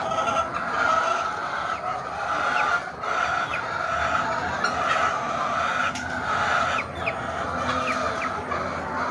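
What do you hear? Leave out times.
A flock of caged laying hens clucking together in a continuous, dense chorus, with a few faint clicks scattered through it.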